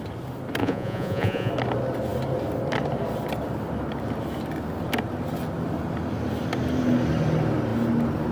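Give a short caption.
Sewer inspection camera's push cable being pulled back out of the line.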